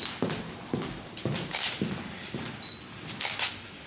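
A single-lens reflex camera close by: two short high autofocus beeps and several sharp shutter clicks, one pair in quick succession. Soft footsteps on a parquet floor, about two a second, fade out after the first half of the stretch.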